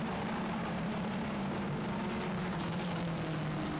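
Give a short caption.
Several dirt-track race cars' engines running loud at once, their pitches overlapping and rising and falling as the cars go around the oval.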